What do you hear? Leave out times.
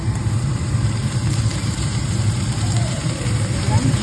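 Ground beef with onions and red peppers sizzling in a white frying pan as it is stirred with a wooden spatula, with light scraping and clicks of the spatula on the pan.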